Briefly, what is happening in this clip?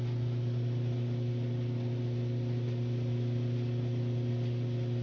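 1962 RCA Whirlpool LJA70 washing machine running, its motor giving a steady, even hum.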